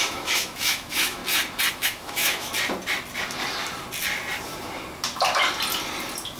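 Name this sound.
safety razor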